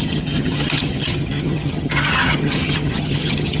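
A sheet of paper being handled and pressed down by hand, with a couple of small sharp clicks about a second in and a brief rustle about two seconds in.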